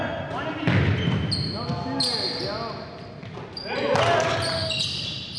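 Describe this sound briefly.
Basketball game in a large gym: the ball bouncing on the hardwood floor, short sharp impacts and squeaks, and players' voices calling out, all echoing in the hall.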